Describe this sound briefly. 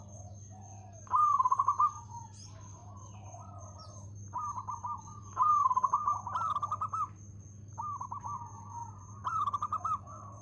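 Zebra dove (perkutut) singing.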